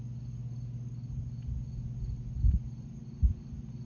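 Insects chirping steadily in the background, a high continuous trill with a fainter pulsing chirp, over a steady low hum. Two dull low thumps come a little under a second apart, past the middle: handling knocks as the action cameras are handled.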